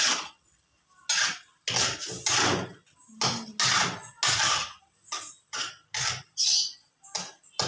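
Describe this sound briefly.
Spatula scraping and knocking in a frying pan in a series of short strokes, stir-frying baby squid in soy sauce.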